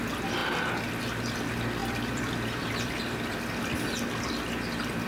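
Steady trickling of running water, with a few faint, short, high chirps from small birds and a brief soft rustle just under half a second in.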